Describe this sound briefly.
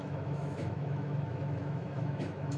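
Steady hum of a kitchen range hood fan running over the stove. A few light clicks of chopsticks and a stainless colander come through as the blanched greens are lifted out of the pot.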